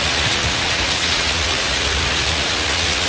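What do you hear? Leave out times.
Heavy rain falling steadily, an even dense hiss of drops hitting the ground.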